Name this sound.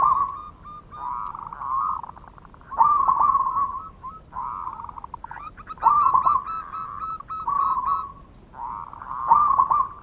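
zebra dove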